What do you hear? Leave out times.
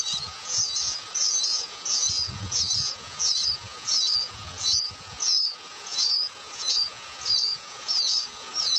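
Sooty-headed bulbul nestlings begging.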